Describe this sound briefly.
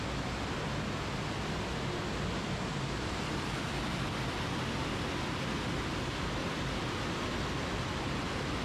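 Running water rushing steadily, like a fast stream close by: a loud, even hiss that does not change.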